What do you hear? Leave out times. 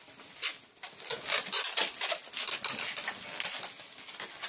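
Latex modeling balloons squeaking and rubbing as they are twisted and handled.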